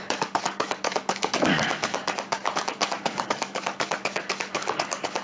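Tarot deck being shuffled by hand: a rapid run of card clicks and flicks, about nine a second.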